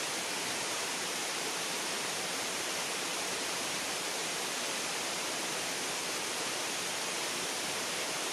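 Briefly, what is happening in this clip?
Steady rushing of flowing river water, an even hiss that does not change.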